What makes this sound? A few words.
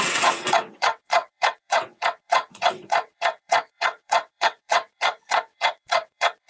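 ticking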